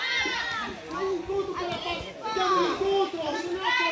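Several high-pitched women's voices shouting and calling out during a women's football match, overlapping one another, with one voice holding a long call near the end.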